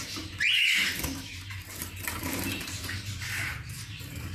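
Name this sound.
canary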